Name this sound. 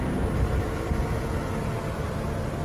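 engine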